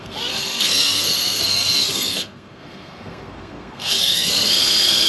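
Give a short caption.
Electric drill with a twist bit pre-drilling holes through a thin board, running in three short bursts: each time the motor whine climbs in pitch as it spins up and drops as it stops.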